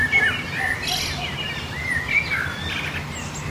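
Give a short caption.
Several birds chirping and calling, with a few fast high trills, over a steady low background hum.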